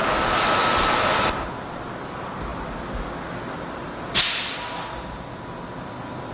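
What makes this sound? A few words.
subway train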